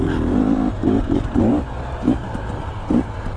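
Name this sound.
dirt bike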